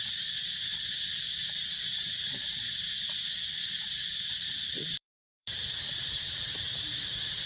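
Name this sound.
insects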